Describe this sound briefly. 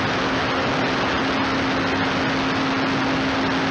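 Onboard sound of a small electric RC foam plane in flight: a steady rush of air over the camera with the hum of its electric motor and propeller.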